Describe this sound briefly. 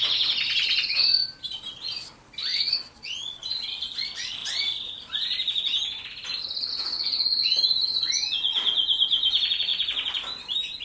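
Many caged canaries singing at once, a dense, unbroken run of fast rolling trills and chirps.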